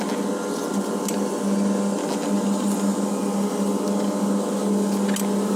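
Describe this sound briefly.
A steady low mechanical hum, with a few faint light ticks.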